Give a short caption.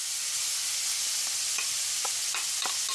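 Diced onions sizzling in hot oil in a metal sauté pan, the hiss slowly easing off.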